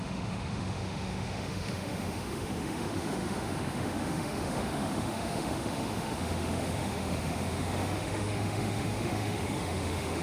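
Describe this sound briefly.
Steady rush of a fast mountain river running over rapids.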